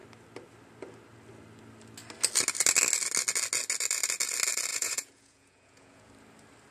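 Wire-feed welder arc crackling and sizzling for about three seconds, starting about two seconds in, as a bead is laid joining a steel drag link to a rod. A low steady hum sounds before and after the weld.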